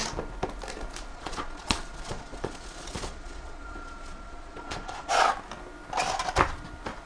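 Hands handling and opening a cardboard 2017 Panini Phoenix football card hobby box: scattered taps and clicks with a few short rustling, scraping sounds of cardboard being pulled open.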